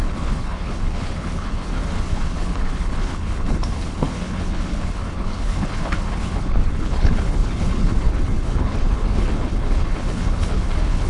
ferry jetty in Portland Harbour (UK) - ferry jetty in Portland Harbour